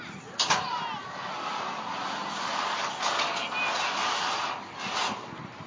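Children's voices in a playground, with a sharp knock about half a second in and a stretch of rushing noise through the middle.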